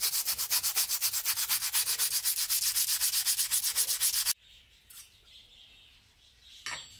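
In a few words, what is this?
sander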